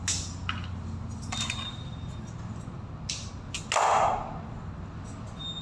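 Scattered sharp clicks and knocks of hand tools and a metal LED-strip channel being handled and fitted under a stair step. The loudest is a sharp knock with a short ringing tail about three and a half seconds in.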